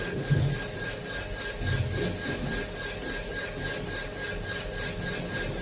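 Gloved hands handling metal parts of a cutter-blade assembly: a few soft knocks and rubbing, over a steady background hum with a constant high whine.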